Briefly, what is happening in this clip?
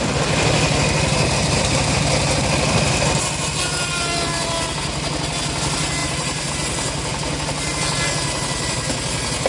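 Home-built band sawmill running: its motor hums steadily while the band blade saws lengthwise through a dry acacia log.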